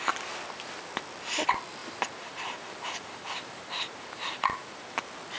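A newborn baby hiccupping: several short, sharp hiccups at uneven intervals, the loudest about four and a half seconds in, with soft breathing between.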